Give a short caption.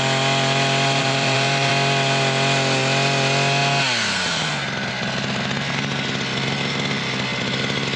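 Two-stroke chainsaw engine on a wheeled push-type chain brush cutter running at high revs while the chain cuts brush and saplings.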